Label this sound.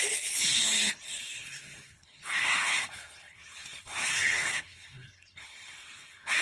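bull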